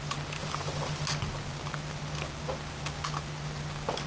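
Lego Technic plastic parts clicking and clattering as they are handled and snapped together, with a few sharper clicks about a second in and past three seconds in, over a faint low steady hum.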